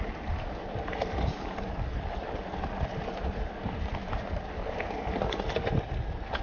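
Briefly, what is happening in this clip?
Specialized Turbo Levo electric mountain bike riding fast over a dirt forest trail: tyres rolling on packed dirt with wind buffeting the microphone, and scattered knocks and rattles from the bike over bumps.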